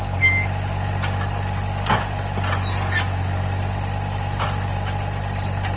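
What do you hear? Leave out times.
Alstor 834 mini forwarder's 3-cylinder diesel engine running steadily while its crane works, with a steady higher whine over the engine drone. Scattered knocks and clunks come as birch logs are gripped and loaded.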